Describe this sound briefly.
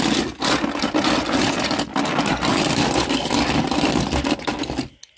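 A hand rummaging through a plastic tub full of small toy cars: a dense, continuous clatter of the little cars knocking against each other and the tub.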